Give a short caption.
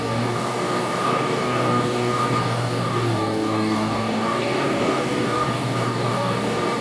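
1981 Kirby Heritage 1 upright vacuum cleaner running on carpet: a steady motor drone with a constant high whine, its lower tones shifting slightly as it is pushed back and forth.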